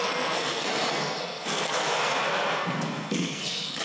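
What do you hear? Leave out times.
A hardball doubles squash rally.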